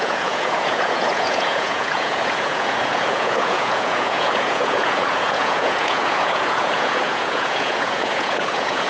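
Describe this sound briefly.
Shallow stream water running steadily over stones.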